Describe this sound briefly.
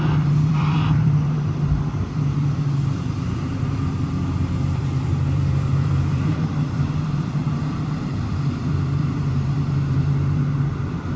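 Komatsu PC360LC excavator's diesel engine running with its note shifting as it works, over scattered crunches and knocks of building demolition.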